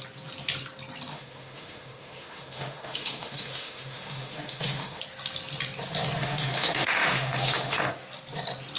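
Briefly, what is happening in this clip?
Tap water running into a kitchen sink and splashing over whole raw fish as they are rinsed by hand on a metal plate.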